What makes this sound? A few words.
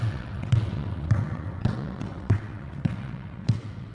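basketball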